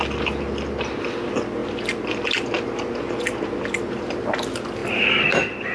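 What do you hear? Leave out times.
Chewing and crunching on a crisp fried tostada shell.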